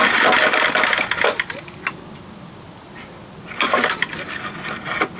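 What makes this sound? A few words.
recoil starter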